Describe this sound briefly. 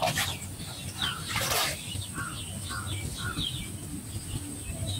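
Small birds chirping faintly and intermittently.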